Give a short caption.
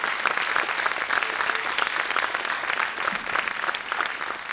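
Audience applauding: a brief hush.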